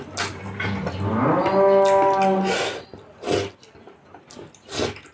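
A cow moos once, in a long call that rises at the start and is then held for about a second and a half. Around it come a few short wet clicks of chewing and lip-smacking from eating with the hands.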